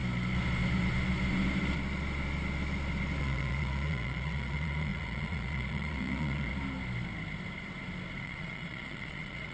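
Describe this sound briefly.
Case IH tractor engine running under load as it drives a grain cart's unloading auger during wheat unloading, with a steady higher whine over the engine's hum.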